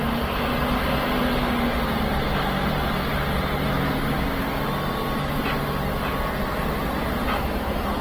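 Steady low engine rumble with a hum, heard from inside a car cabin, from the vehicles and ferry working on the quay.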